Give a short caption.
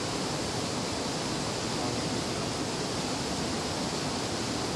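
Steady loud rushing of a fast-flowing river, an even roar of water with no breaks.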